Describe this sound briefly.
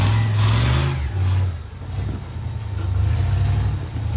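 Rock-crawling buggy's engine revving loudly in repeated bursts, about four, with short drops between, as it climbs a steep rock ledge under load.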